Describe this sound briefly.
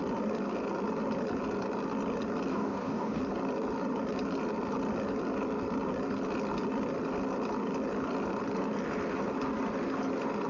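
Steady humming and whirring of a Flevotrike recumbent tricycle rolling along the road at an even pace, unchanged throughout.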